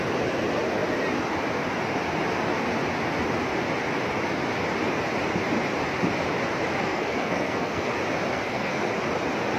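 Fast, muddy river rushing over rocks in rapids: a steady, loud wash of water noise that does not let up.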